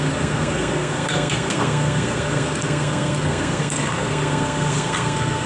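Chicken eggs being cracked against the rim of a stainless-steel mixer bowl: a few short, sharp taps, loudest about one and a half seconds in, over a steady low hum.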